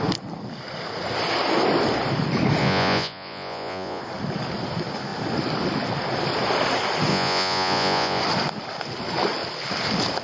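Sea waves washing in and out over a pebble beach, swelling and falling.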